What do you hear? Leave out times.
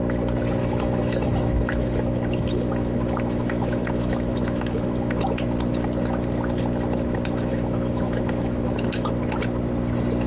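Aquarium sponge filter bubbling and trickling: many small water drips and pops over a steady low hum.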